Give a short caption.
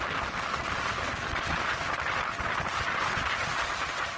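Motorboat running fast across choppy water: a steady rush of wind and hull spray, dense with small splashes.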